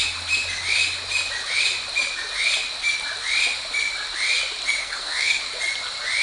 中路坑溪, 桃米里 Puli Township - Bird calls
Bird calls, The sound of water streams
Nantou County, Taiwan, June 2015